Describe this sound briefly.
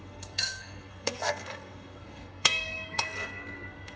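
Cooked minced pork being scooped from a wok onto a ceramic plate: a spatula scraping the pan and clinking against the plate in a run of small clicks and scrapes.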